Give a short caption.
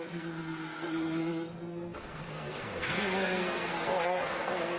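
Dallara F301 single-seater race car's engine under hard use, first held at high, steady revs. After a break the pitch dips and climbs again several times.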